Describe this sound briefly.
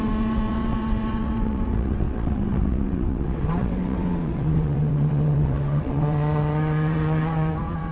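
Race car engine heard from inside the cockpit, pulling hard.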